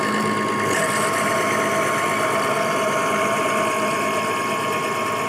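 Drill press running steadily while a reamer is fed down through a dowel-pin hole in a bevel gear, with a single click about half a second in.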